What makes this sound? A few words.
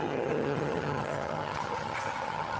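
splash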